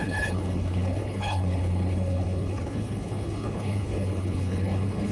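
Large truck's engine running steadily close by, a low even hum. Two brief high-pitched tones sound in the first second and a half.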